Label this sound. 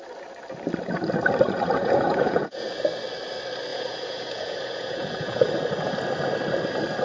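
scuba bubbles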